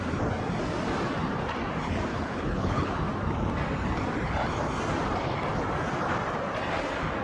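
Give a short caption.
Steady, even din of an indoor ice hockey rink during play, a constant rushing hiss with no clear events.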